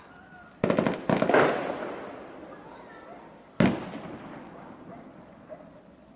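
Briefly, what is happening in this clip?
Aerial fireworks bursting.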